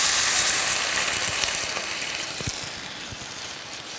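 Mushroom broth poured into a hot pan of sautéed rice and vegetables, hissing and sizzling loudly as it hits the pan, the sizzle dying down over a few seconds. A few light knocks come as the spatula stirs it near the end.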